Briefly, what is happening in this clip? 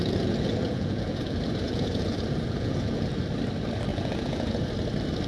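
A crowd of motorcycles idling together, a steady low rumble with occasional revs.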